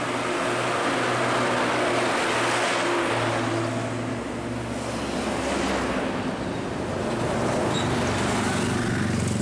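Large coaches driving past at close range, their engines running with a steady low hum under tyre and road rush; one passes about one and a half to two and a half seconds in and another swells up near the end.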